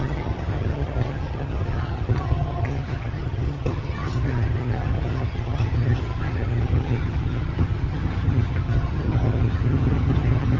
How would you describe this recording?
Köln, Gleisdreieck, things heard on the terrace of restaurant Olympia. The area is surrounded by busy rail tracks. (Sony PCM D50, Primo EM172)